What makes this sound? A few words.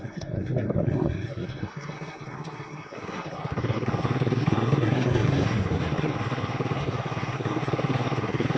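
engine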